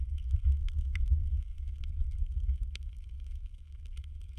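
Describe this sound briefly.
Muffled underwater sound: a steady low rumble of moving water, swelling now and then, with many scattered sharp clicks and crackles.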